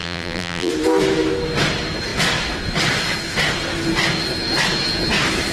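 Texas State Railroad #400 steam locomotive working, its exhaust chuffing in an even beat a little under two a second. There is a short whistle blast of several notes together about half a second in.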